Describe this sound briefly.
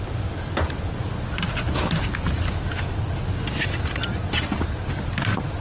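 Camping gear being handled on a snowy floor: rustling and crunching of bags, fabric and packed snow.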